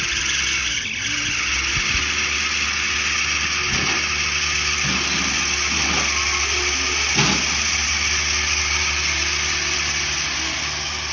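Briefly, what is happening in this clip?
Skid steer engine running steadily.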